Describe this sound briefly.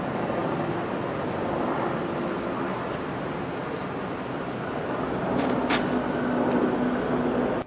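Steady mechanical rumble with a low, wavering engine-like hum, like heavy machinery running.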